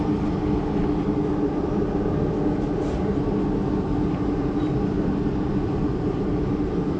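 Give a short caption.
SNCF BB 22200 electric locomotive moving slowly along the station track, with a steady hum throughout.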